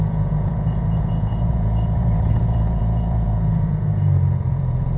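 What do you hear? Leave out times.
Yamaha TMAX 500 maxi-scooter's parallel-twin engine running close up from on board, its pitch dropping as the throttle is closed and rising again as it is opened, several times over. A steady low rush of wind runs underneath.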